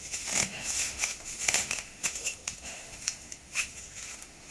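Clear plastic wrapping crinkling and crackling in an irregular run as it is pulled and unwound off a steel chair pedal to free the screws packed with it. It dies down near the end.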